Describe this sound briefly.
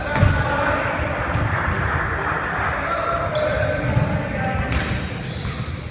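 Basketball being bounced on a hardwood gym floor during play, repeated sharp thuds echoing in a large hall.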